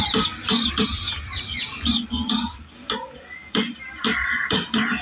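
Irregular light clicks and knocks, about a dozen, as a hand handles an inverter's cooling fan and sheet-metal casing.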